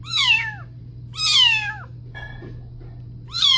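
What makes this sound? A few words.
kitten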